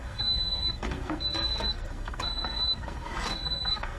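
Instant Pot electric pressure cooker beeping: a steady high beep about half a second long, repeating about once a second, five times. It signals that the pressure-cooking time has ended and the cooker has switched to keep-warm. A few faint clicks come in between.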